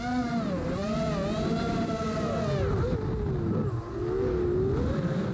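Eachine Wizard X220 racing quadcopter's brushless motors and Dal Cyclone T5047C propellers whining. The pitch rises and falls continuously as the throttle changes. It is heard close up from the GoPro mounted on the quad.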